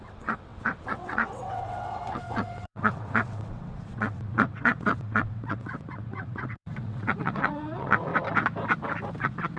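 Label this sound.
duck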